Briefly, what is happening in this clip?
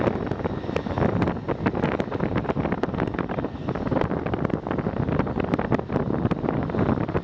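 Cessna Citation business jet's twin rear-mounted turbofans spooling up to takeoff power over a loud, steady rushing engine noise.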